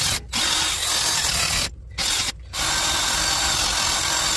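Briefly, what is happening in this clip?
Cordless drill spinning a wire wheel brush against a cast copper ingot clamped in a bench vise, scouring off the casting scale in several runs with short stops between them. Before it, scattered light clicks and knocks over a low hum.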